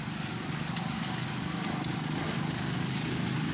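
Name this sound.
vehicle engine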